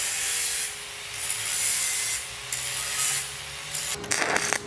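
Angle grinder grinding down the end of a root weld bead on a steel pipe to feather it for a restart. The grind swells and eases several times as the disc is pressed on and let off. About four seconds in it gives way to the crackle of a stick-welding arc.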